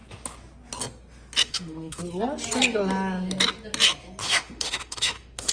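Metal spoon scraping and clinking against the inside of a granite mortar as it stirs and scoops out coarse chili paste, in a quick run of repeated short scrapes.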